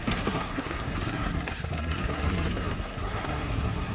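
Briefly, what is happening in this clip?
Mountain bike rolling down a dirt and rock trail: a steady rumble of tyres over the ground, with many small knocks and rattles from the bike, and wind buffeting the camera's microphone.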